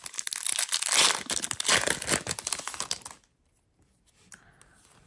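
A foil Topps Chrome trading-card pack wrapper being torn open and crinkled by hand, loudest about one and two seconds in, stopping after about three seconds.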